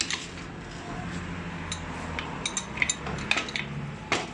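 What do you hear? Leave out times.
Scattered metallic clinks and knocks from a diesel injection pump's metal body and loose tools being handled on a workbench, over a low steady hum.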